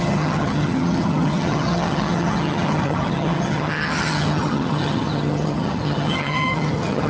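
A vehicle engine running with a steady low hum. About four seconds in there is a short hiss, and a brief high-pitched tone comes a little later.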